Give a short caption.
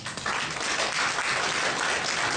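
Audience applauding.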